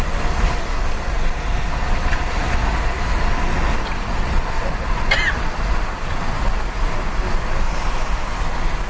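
Car driving on a wet highway in rain, heard from inside the cabin: a steady low rumble of engine and road with a hiss of tyres on water.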